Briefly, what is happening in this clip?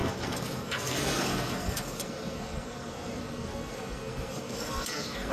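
Steady hum from the running pellet smoker, with a few light metal knocks as the cooling rack and pot are set down on the grill grate.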